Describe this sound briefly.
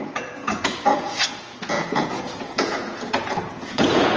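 Soft top's rear curtain on a Land Rover Defender 90 being unzipped and handled: zipper rasps with clicks and rustles of the vinyl and fittings.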